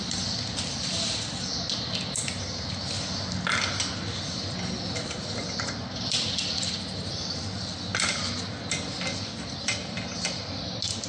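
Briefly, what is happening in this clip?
Irregular light metallic clicks and taps of wheel bolts being handled and threaded by hand into a car wheel hub, over a low steady hum.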